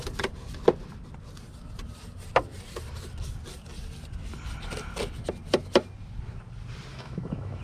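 Brush scrubbing soapy plastic parts of a car's front end, an irregular scratching with a few sharp clicks as the brush knocks against the plastic.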